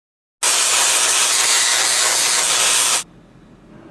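A loud, steady, high hiss that starts about half a second in and cuts off suddenly after about two and a half seconds, leaving only a faint noise.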